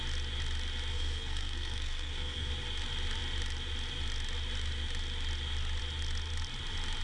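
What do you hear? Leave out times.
Cessna 170's six-cylinder piston engine and propeller heard from inside the cabin at reduced power on the landing approach and roll-out, a steady drone with wind noise.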